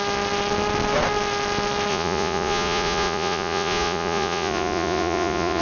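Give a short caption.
FPV model aircraft's motor and propeller running as a steady whine over a steady hiss.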